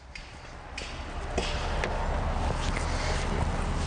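Wind rumbling on the camera microphone, building over the first second or two and then holding steady, with a few light clicks and knocks.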